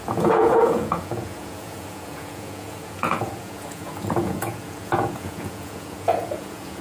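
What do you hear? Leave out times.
Kitchen clatter of dishes and utensils around a frying pan.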